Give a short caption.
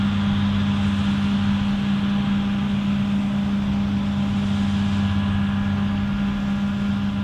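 Claas Lexion 740 combine harvester running under load while harvesting, a steady engine and threshing drone with a strong constant low hum.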